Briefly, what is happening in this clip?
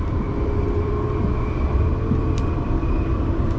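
HTM RandstadRail light-rail tram running at speed: a steady rumble of wheels on rails under an electric motor whine.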